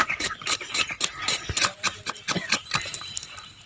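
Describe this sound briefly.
A kitchen knife slicing small red onions on a banana leaf.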